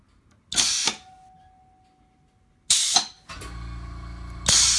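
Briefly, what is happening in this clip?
Homemade pneumatic press's air cylinder being cycled through its air valve.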